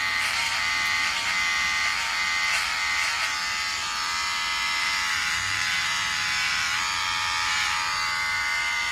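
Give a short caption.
Electric hair trimmer buzzing faintly and steadily as it edges a hairline.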